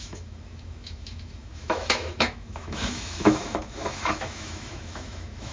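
2010 aluminium MacBook Pro pushed and slid across a desk, a few short rubs and soft knocks between about two and four and a half seconds in, the loudest knock about three and a half seconds in.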